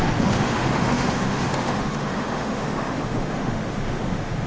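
BMW X3's tyres crunching over a loose gravel track as it drives away, the noise slowly fading.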